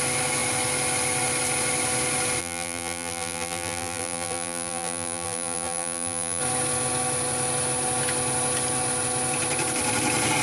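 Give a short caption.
Chinese mini lathe running steadily at about 690 RPM, its motor and gearing giving a steady whine.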